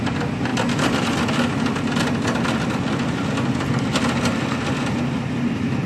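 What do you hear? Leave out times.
Wind-driven rain pattering against window glass over a steady low rush of storm noise.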